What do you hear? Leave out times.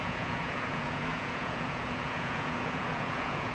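Steady noise inside a BART train car standing at a station with its doors open, with a steady low hum running under it.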